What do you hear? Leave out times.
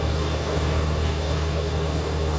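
Kubota BX2380 compact tractor's three-cylinder diesel engine running steadily under load, driving a front-mounted Kubota BX2816 snowblower as it throws snow from its chute.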